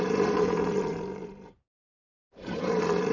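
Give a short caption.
Lion roar.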